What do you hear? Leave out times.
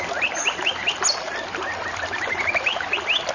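Domestic canary singing continuously in rapid trills and chirped phrases, over a steady trickle of running water.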